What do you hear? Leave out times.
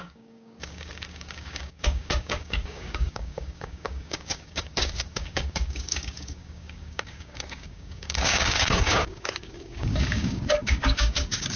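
Close-up food-preparation sounds: a run of small crisp clicks, taps and rustles as a sandwich is assembled on a toasted bagel in a frying pan.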